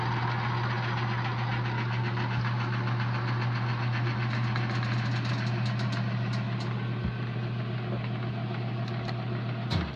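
Logan 2557 12x36 lathe running in back gear on its variable-speed drive: a steady motor and gear hum. About nine and a half seconds in it is switched off at the push-button station and the hum drops away.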